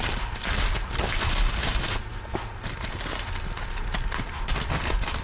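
Clear plastic bag and thin foam packing wrap crinkling and rustling in the hands as they are pulled off and bunched up, in irregular crackles that are busiest in the first two seconds and pick up again near the end.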